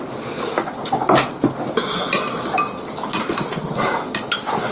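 Spoons and forks clinking against a metal baking tray and glass bowls as noodles are served and eaten: scattered light clinks, one louder about a second in.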